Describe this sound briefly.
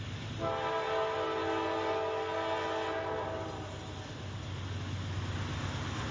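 Approaching diesel freight locomotive sounding its multi-chime air horn in the long-long-short-long pattern, the standard grade-crossing warning. Under the horn the low rumble of the train grows steadily louder as it nears.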